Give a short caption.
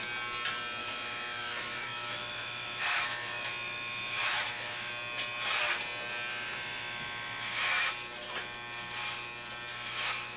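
Corded electric hair clippers buzzing steadily while cutting short hair.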